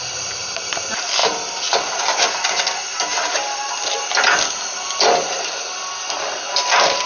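Cooking chopsticks tapping and scraping on a metal wire grill rack as toasted rice cakes are lifted and turned over: a run of irregular light clicks and short scrapes, with a few sharper clicks about four and a half seconds in and near the end.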